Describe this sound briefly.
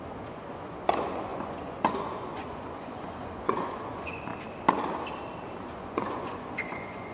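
Tennis ball being hit back and forth in a rally on an indoor hard court.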